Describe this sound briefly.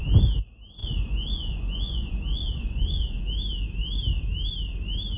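Car alarm sounding.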